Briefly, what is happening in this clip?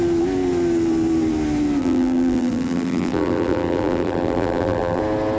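Motorcycle engine heard from the bike itself.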